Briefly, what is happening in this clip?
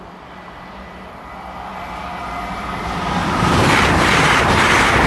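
A train approaching and passing a level crossing at high speed.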